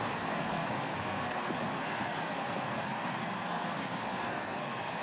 Mousebank Rd, Lanark, UK - Water Ferrics Recording 001: Mouse Water Drizzle
3-channel recording with a stereo pair of DPA 4060s and an Aquarian Audio H2a hydrophone into a Sound Devices MixPre-3.